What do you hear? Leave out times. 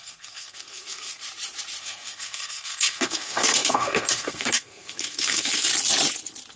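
Small hand brush scrubbing a greasy metal drill part soaked in neat degreaser: a quick run of short, scratchy strokes.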